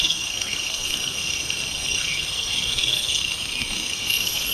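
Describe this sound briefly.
Crickets chirping in a steady night chorus: a continuous high trill.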